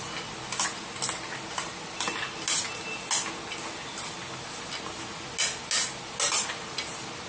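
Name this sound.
spoon and bowl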